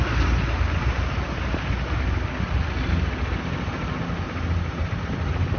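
Fishing boat engine running steadily as the boat motors past, a low rumble.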